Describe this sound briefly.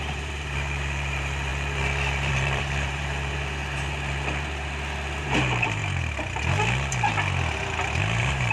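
Diesel engine of a small crawler bulldozer working under load as it pushes soil into a dump truck, with the truck's engine running alongside.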